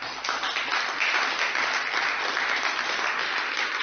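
Audience applause: many people clapping at once.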